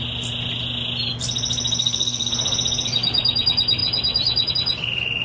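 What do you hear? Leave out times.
European goldfinch singing.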